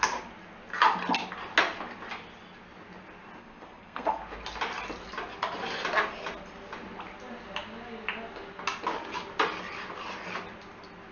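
Metal spoon stirring thin dal and vegetables in an aluminium pressure cooker, with irregular clinks and scrapes against the pot and a little sloshing of liquid.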